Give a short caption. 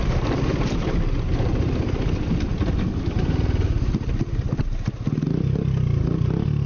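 Hero Honda motorcycle's single-cylinder four-stroke engine running loud through an aftermarket M4 exhaust with its dB killer removed, while the bike is ridden.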